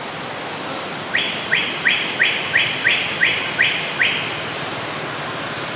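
A bird calling a run of nine quick notes, about three a second, each sweeping sharply upward, starting about a second in and stopping a little past the middle. A steady high-pitched hum runs underneath.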